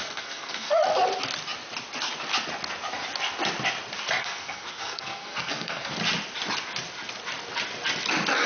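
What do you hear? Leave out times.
A litter of Havanese puppies yipping and whining in short, frequent cries as they scramble and jump, with their claws clicking on a hardwood floor.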